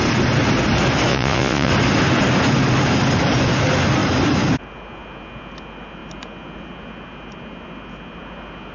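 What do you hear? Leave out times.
Freight train of covered hopper wagons rolling past at close range: a loud, steady rumble and clatter of wagon wheels on the rails.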